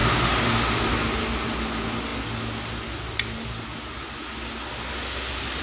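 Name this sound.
background noise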